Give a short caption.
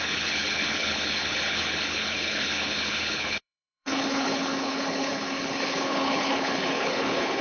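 Air compressor machinery running with a loud, steady, many-toned drone.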